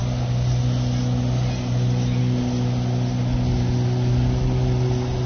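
A steady low engine hum that holds one pitch without revving.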